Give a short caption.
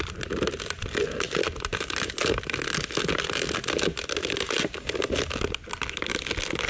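Plastic mixing bucket squeezed and flexed by hand, the cured epoxy lining inside cracking and releasing from the walls and bottom.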